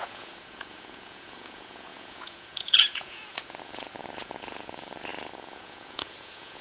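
Domestic cat purring close to the microphone, a fast even rumble that is plainest through the second half. A brief loud knock and rustle about three seconds in, with a few lighter clicks.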